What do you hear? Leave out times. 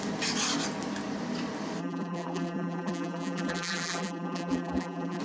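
Kitchen knife slicing raw meat on a cutting board.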